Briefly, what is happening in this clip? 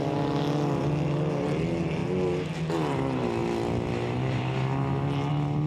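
Folkrace cars' engines racing on a dirt track, their pitch rising and falling over and over as they accelerate, lift off and shift through the corners.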